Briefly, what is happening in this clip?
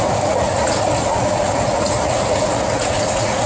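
Steady sound of running water.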